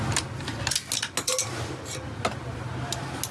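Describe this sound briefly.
Metal clicks and clinks from a TVS Apache RR310 six-speed gearbox as its gear cluster is turned by hand and shifted up a gear, the gears meshing and the selectors clicking into place. A low steady hum runs underneath.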